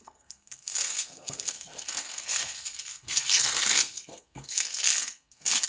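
Clear plastic protective film on a diamond painting canvas crinkling as hands smooth and rub across it, in a series of separate swishes.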